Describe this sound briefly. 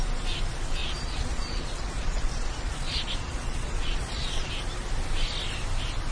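Countryside ambience: small birds chirping in many short, irregular calls over a steady low rumble.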